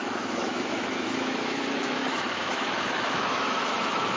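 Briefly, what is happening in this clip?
A distant engine drone, growing gradually louder over a steady outdoor hiss.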